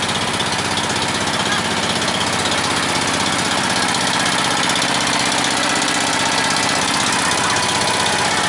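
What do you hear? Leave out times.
A fishing boat's engine running steadily and loudly, with a constant low hum.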